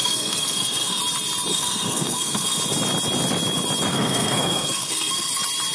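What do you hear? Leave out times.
Steady rush of wind and road noise on the microphone while moving at speed beside a horse pulling a two-wheeled racing cart, with the horse's hooves and the cart's wheels on asphalt.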